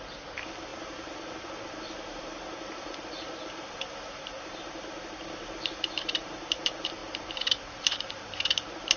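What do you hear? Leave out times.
Small hard clicks and taps of a 3D-printed UV-resin model unicycle's parts knocking together as it is handled and worked in gloved hands.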